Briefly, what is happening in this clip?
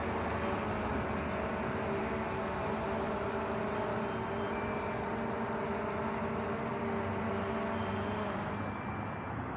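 DJI Mavic quadcopter drone hovering a few metres overhead, its propellers giving a steady buzzing whine made of several held pitches.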